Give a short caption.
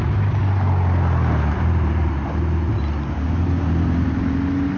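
Sports car engines running as the cars drive slowly by in traffic.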